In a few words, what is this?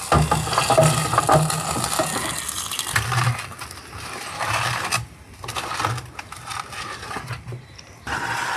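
oven door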